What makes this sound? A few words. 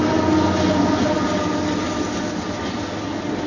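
freight train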